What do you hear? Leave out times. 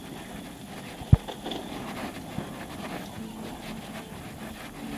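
Bicycle ride on a street: faint rattles and rustling.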